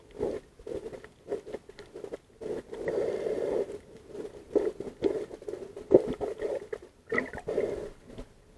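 Muffled underwater sound heard through a waterproof camera housing: irregular swishes and bubbling as a hand moves and crumbles food in the water, with scattered sharp clicks.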